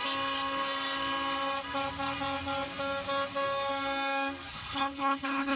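School bus horn sounding in long, steady blasts, breaking briefly about two seconds in and again near five seconds, over the low rumble of buses passing on a wet road.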